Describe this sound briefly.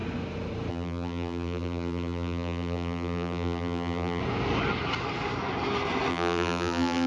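Honda-powered IndyCar running flat out at qualifying speed.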